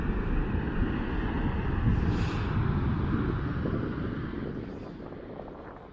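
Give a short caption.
Wind rumbling and buffeting on the microphone over a steady rushing noise.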